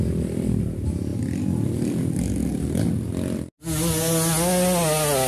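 Dirt bike engine revving hard and unevenly as it works up a steep dirt climb. About three and a half seconds in, after a brief cut, one bike's engine runs at high revs, its pitch sinking as it labours up the slope.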